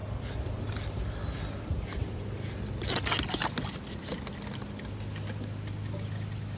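Fly line being stripped in by hand in short, regular pulls, a soft swish about twice a second. A little over two and a half seconds in comes a brief flurry of rapid clicks, then fainter, more irregular line handling.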